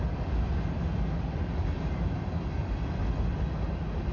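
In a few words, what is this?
freight train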